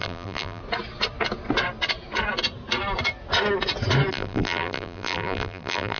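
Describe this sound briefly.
Hydraulic floor jack being pumped to raise a lower control arm against a freshly fitted coil spring.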